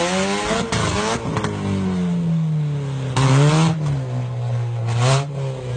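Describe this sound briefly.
Car engines revving hard and dropping back over and over as old hatchbacks ram one another in a demolition derby, with repeated sharp crashes of bodywork hitting bodywork.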